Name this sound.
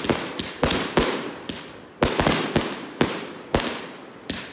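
fireworks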